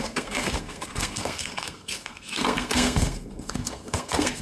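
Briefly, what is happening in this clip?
Cardboard retail box being opened and handled: irregular scraping, rustling and clicking of paperboard flaps and tabs as the inner cardboard tray is worked out.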